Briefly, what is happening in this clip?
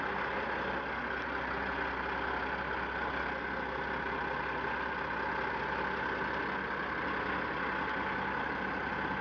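Peterbilt semi truck's diesel engine idling, a steady even hum.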